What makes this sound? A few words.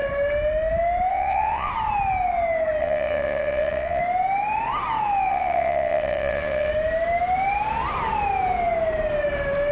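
siren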